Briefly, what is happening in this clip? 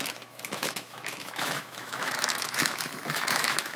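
Plastic bag crinkling and rustling in irregular bursts as it is worked off a network switch chassis by hand.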